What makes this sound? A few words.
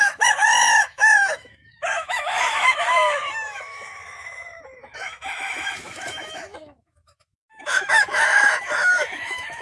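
rooster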